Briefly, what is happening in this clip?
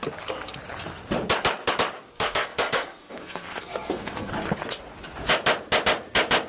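Handgun shots fired in fast strings of several shots each, with short pauses between strings, during a timed practical pistol stage.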